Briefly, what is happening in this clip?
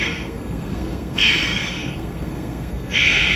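A woman's forceful breaths.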